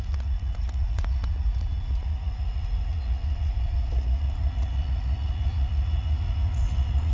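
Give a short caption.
Indian Railways WDG4 diesel locomotive, with its EMD 16-cylinder two-stroke engine, running with a steady low throb that grows louder as it approaches.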